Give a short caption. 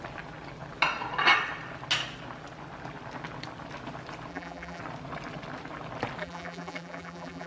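Pot of beef soup boiling on a portable gas burner, a steady bubbling. A few sharp clinks and knocks from the pot.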